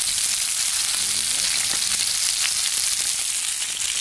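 Thick sausages frying in hot oil in a skillet over a campfire, a steady hissing sizzle.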